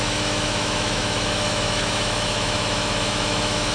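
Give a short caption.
Mobile crane's diesel engine running steadily while it holds a sailboat in its slings, a constant low rumble with a steady hum.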